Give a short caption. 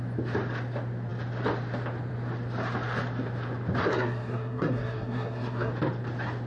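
Cardboard beer carton being handled and scraped as a cat pushes into it: irregular short rustles and knocks, about ten in all, over a steady low hum.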